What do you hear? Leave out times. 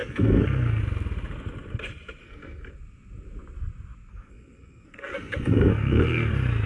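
Motorcycle engine.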